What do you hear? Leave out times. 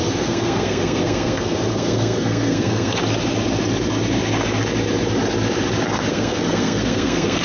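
SNCF X 2800 diesel railcar approaching slowly, its engine running with a steady low drone that grows a little louder as it nears.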